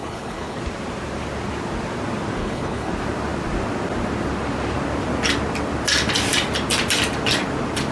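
Clothes hangers clicking and clattering against each other as a bundle is gathered up off a bed: a quick run of rattles in the second half, over a steady low room hum.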